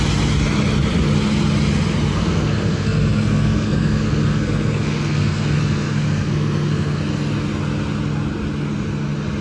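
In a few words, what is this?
street sweeper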